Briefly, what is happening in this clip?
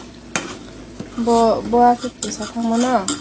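A steel ladle stirring and scraping inside a steel kadai of lentils in water, knocking against the pan several times.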